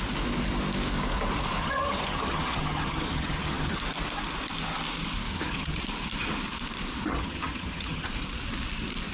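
Sargo (white seabream) sizzling on a grill over a fire, a steady hiss broken by scattered crackles and pops, one louder pop about six and a half seconds in.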